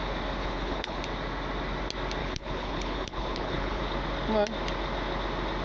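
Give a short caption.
Heavy wrecker's diesel engine idling steadily, with the hiss of a handheld propane torch thawing a frozen part on the truck.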